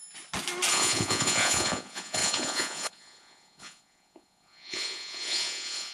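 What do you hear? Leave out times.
Scattered metallic clinks, taps and scrapes of wrenches working on a furnace's gas burner manifold as its small propane burner orifices are unscrewed.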